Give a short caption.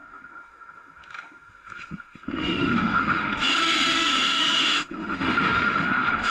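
A diver breathing slowly and heavily through a mouthpiece.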